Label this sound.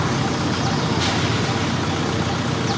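ambient noise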